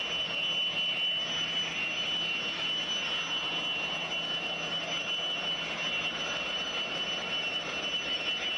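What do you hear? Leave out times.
Fouga Magister jet trainer's twin Turbomeca Marboré turbojets running at taxi power: a steady high-pitched whine over a constant rushing noise.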